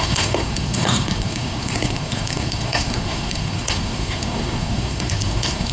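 Computer keyboard keys being typed: irregular keystroke clicks with short pauses, fewer clicks about four seconds in.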